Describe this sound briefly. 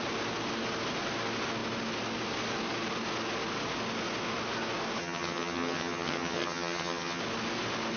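Pullman-Standard R46 subway train pulling out of an underground station and running off into the tunnel, over a steady hum of several tones that holds throughout.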